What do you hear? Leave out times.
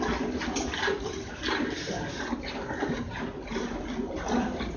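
Cow being milked by hand: repeated squirts of milk hitting a metal pail, with a steady liquid splashing sound.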